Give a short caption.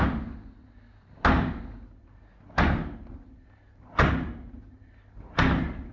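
Karate shin-conditioning kicks.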